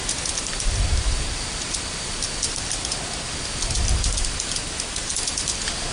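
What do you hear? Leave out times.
Computer keyboard typing in quick runs of key clicks.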